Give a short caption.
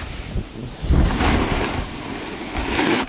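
Snowboard sliding down a snowy slope, the board's edge scraping over the snow in two long surges with a brief lull between, mixed with wind rushing over the camera's microphone.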